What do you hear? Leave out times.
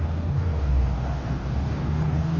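Road vehicles crossing a railroad grade crossing.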